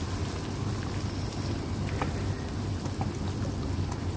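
Tomato and broccoli sauce sizzling in a pan on a gas burner: a steady crackle with a few scattered pops.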